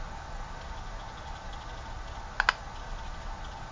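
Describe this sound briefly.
Light taps and clicks of a powder brush against a jar of loose setting powder as the brush is dipped and tapped off.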